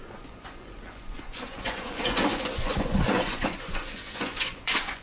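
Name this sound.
packing foam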